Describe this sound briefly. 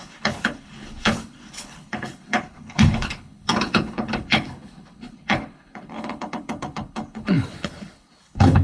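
Screwdriver and small metal parts clicking, tapping and scraping against the chrome switch bezel under a 1963 Chevrolet Impala's dash while a new switch is fitted.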